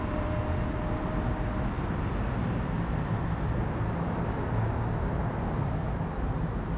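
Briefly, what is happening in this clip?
Steady urban traffic rumble around an elevated skytrain station, with faint high whines coming and going.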